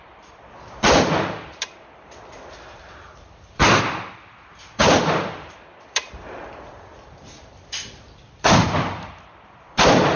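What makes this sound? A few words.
rifle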